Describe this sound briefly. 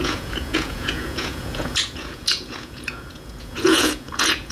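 Close-miked mouth sounds of a person eating: rapid wet chewing and lip smacking.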